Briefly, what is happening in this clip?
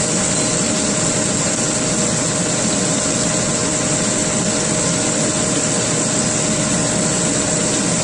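Beef-wrapped enoki mushrooms frying in a pan: a steady sizzle over a steady low mechanical hum.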